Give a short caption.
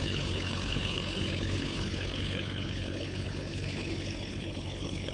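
Sonalika DI 750 tractor's diesel engine running steadily at a distance while pulling a rotary tiller through wet soil.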